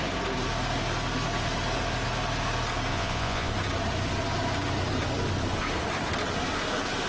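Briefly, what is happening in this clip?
Motor vehicle engine idling steadily.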